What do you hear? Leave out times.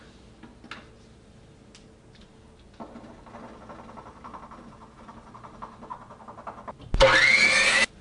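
Pen scribbling quickly on paper at a table, after a few faint clicks.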